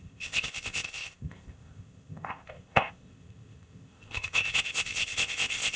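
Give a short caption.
Garlic cloves grated on a metal hand grater in quick, even strokes.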